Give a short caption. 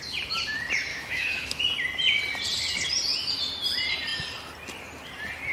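Several songbirds singing and chirping at once, many short overlapping calls.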